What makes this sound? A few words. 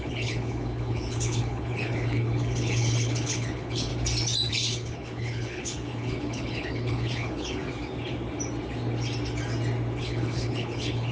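lovebird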